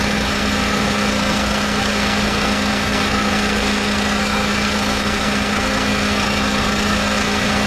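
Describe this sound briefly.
Honda Fit GD3's engine idling with the air-conditioning compressor engaged: a loud, steady hum. The owner has heard a rumbling from the compressor and puts it down to a slightly worn compressor rather than an overcharge of refrigerant.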